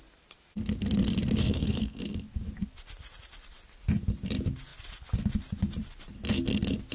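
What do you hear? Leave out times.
Long fingernails scratching directly on the metal mesh grille of a condenser microphone, close-miked, so the scratching comes through deep and crackly.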